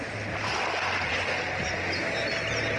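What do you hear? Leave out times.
Small sea waves breaking on a beach of rounded pebbles and washing back over the stones.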